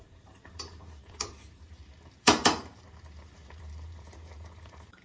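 A steel pot of Maggi noodles in melted-Cheetos water boiling on a gas stove, with a low steady rumble. A metal spoon stirring in the pot knocks against it a few times, loudest twice in quick succession about two seconds in.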